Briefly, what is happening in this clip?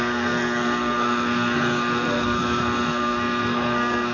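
Truss gantry press running along the assembly table to press gusset plates into the truss joints: a steady machine hum with a strong low tone.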